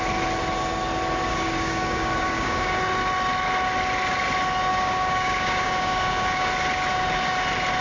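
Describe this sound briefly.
Claas Jaguar 990 forage harvester running and chopping maize, a loud, steady mechanical drone.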